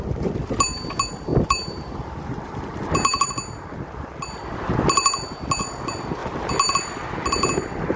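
Bicycle bell rung again and again in short dings, single and in quick clusters, starting about half a second in, over a steady wind rumble on the microphone.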